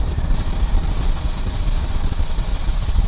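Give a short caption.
Wind rushing over the microphone of a Honda CB750 motorcycle at road speed, with its inline-four engine running underneath.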